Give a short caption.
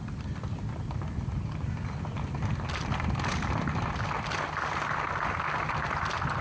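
Audience applauding as an award is presented, swelling and fading in waves.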